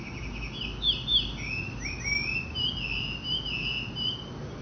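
Sunrise alarm clock's built-in speaker playing its birdsong alarm tone: a quick run of bird chirps and whistles that stops about four seconds in.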